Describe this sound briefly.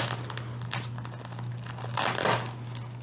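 Clear plastic bag around balls of chunky yarn crinkling as it is handled and opened, in two short bursts.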